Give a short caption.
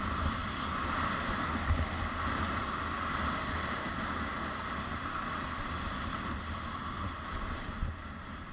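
Snowboard sliding and carving down a groomed slope, its base and edges scraping over the snow in swells, with wind rushing over the camera's microphone.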